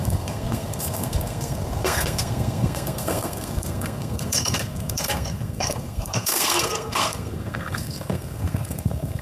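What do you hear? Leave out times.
Stainless steel charcoal grill box and wire grill grate being handled: scattered metal clinks and clatters.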